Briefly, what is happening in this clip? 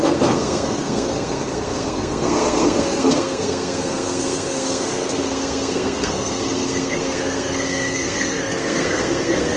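Caterpillar 390F L hydraulic excavator working a Hydraram HCC-95V concrete crusher: engine and hydraulics running steadily with a whine, under crunching and scraping of concrete and steel.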